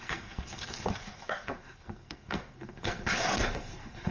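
A sheet of cardstock being handled and slid onto a paper trimmer: scattered light taps and clicks, with a longer rustle of paper sliding about three seconds in.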